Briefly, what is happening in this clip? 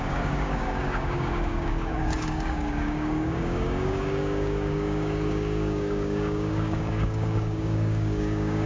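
Mustang's engine held at high revs through a drift, with tyres squealing and skidding.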